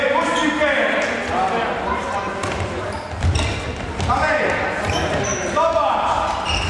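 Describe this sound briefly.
Indoor handball game in a sports hall: players shouting and calling to each other over the ball bouncing and thudding on the court floor, all echoing in the hall.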